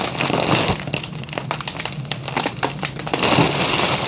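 Foil party balloon crinkling and crackling in the hands as it is held to the mouth, in irregular rustling bursts.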